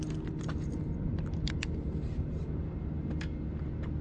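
Light metallic jingling with a few sharp clicks scattered through, over a steady low hum.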